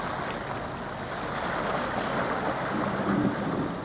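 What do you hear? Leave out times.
Water waves washing against the shore.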